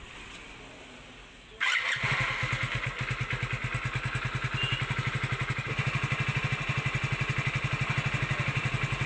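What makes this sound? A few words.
motorcycle engine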